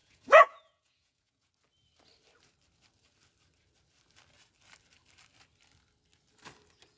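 An animal's short, loud call, once, about half a second in, followed by faint scattered clicks and rustles.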